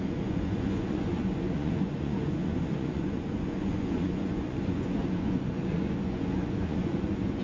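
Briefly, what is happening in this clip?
Cabin noise inside a Boeing 737-700 while taxiing, its CFM56 engines at low taxi power giving a steady low drone.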